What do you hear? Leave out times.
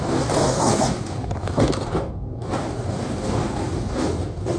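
Tissue paper crinkling and rustling as a gift is unwrapped by hand.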